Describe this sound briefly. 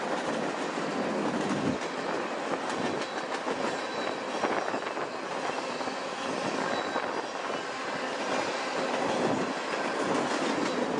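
Mixed freight train of tank cars and boxcars rolling past at close range, its steel wheels clacking steadily over the rail joints under a continuous rumble.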